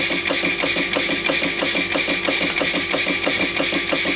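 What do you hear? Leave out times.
Small brass overhead-crank model steam engine running on compressed air.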